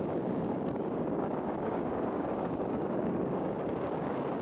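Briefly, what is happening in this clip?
Steady rumble and rush of a Vivalto double-deck commuter train running at speed, heard from inside the upper deck.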